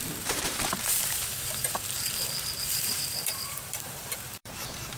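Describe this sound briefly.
Insects chirping in repeated short high-pitched trills, with several sharp clicks of metal tongs against a wire grill rack as raw beef is laid over charcoal.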